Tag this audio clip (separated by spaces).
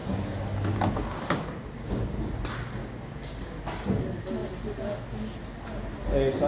voice speech